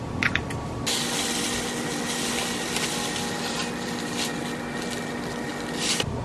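A couple of sharp clicks of an eggshell cracking against a glass bowl, then a steady hiss for about five seconds that starts and stops abruptly.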